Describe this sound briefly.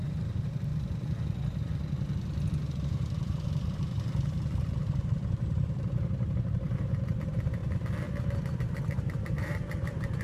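Several motorcycle engines idling together in a queue, a steady low running sound.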